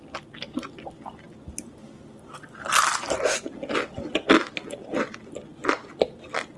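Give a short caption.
A person biting and chewing the crispy edge of a pizza crust, close-miked: irregular crisp crunches and wet mouth sounds.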